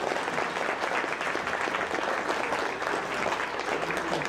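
Congregation applauding: many hands clapping in a steady, dense patter.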